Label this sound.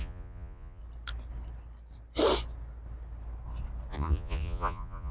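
breath burst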